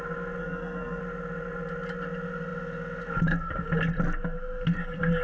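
Hitachi EX22 mini excavator's diesel engine running steadily. About three seconds in it gets louder as the hydraulics move the splitter attachment, with a run of knocks and clanks and an engine note that rises slightly near the end.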